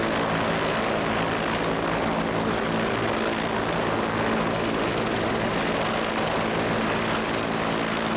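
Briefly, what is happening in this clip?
Bell 412HP twin-turboshaft helicopter running on the ground with its rotors turning. A steady high turbine whine sits over an even lower hum from rotor and gearbox.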